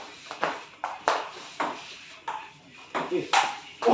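Doubles table tennis rally: the ball clicking off the paddles and the table top, a sharp tick about every half second.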